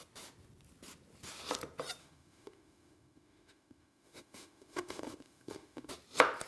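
A large kitchen knife slicing through a whole eggplant into rounds and knocking on a wooden cutting board. The cuts come as a run of separate crunching strokes, with the loudest near the end.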